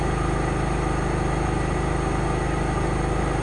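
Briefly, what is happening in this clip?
AEG Lavamat 8000 Series front-loading washing machine in its final spin at top speed, up to 1600 rpm: a steady hum of motor and drum, several constant tones over a rush of air, with no change in pitch or level.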